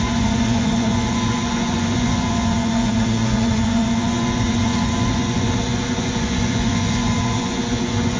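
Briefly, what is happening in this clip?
Small pen-style rotary tool with a sanding drum running at high speed, grinding down a repaired chip on a revolver grip panel. A steady whine whose pitch wavers slightly as the drum bears on the work.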